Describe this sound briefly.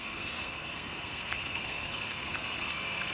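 Steady jet aircraft engine noise with a faint high whine.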